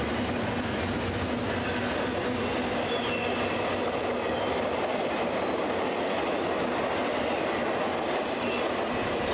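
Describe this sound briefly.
Double-stack intermodal freight train's well cars rolling past on the rails: a loud, steady rumble of wheels on track.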